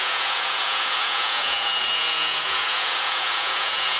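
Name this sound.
angle grinder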